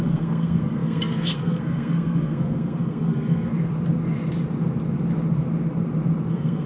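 A few light clicks and clinks as fingers handle the plastic frame and small parts of an FPV drone, the clearest about a second in, over a steady low hum.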